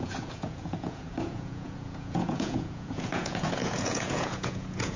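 Scissors cutting and tearing plastic packing tape along the seam of a cardboard box, with the tape crinkling. The sound comes as a scatter of short snips and rips that grow more frequent in the second half.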